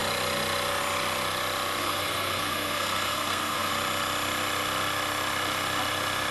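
Electric jigsaw running steadily as its blade cuts through a wooden board.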